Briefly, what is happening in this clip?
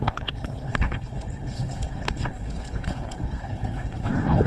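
Underwater sound on a diver's camera: a steady low rumble and hiss with scattered sharp clicks.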